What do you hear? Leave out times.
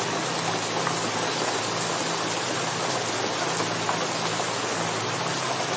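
Steady hiss of heavy rain falling onto rushing floodwater, with a low rumble underneath.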